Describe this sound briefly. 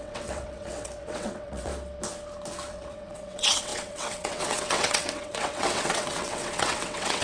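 Foil-lined potato chip packet crinkling and rustling in irregular bursts as hands handle it and pick through the chips.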